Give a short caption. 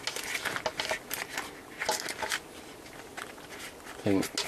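Baking paper crinkling and rustling in short, irregular bursts as pizza dough is rolled up on it by hand.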